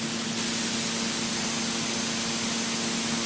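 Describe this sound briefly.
Steady hiss of a light aircraft's cockpit intercom audio, with the Robin DR400's engine hum faint beneath it as a few steady tones in cruise.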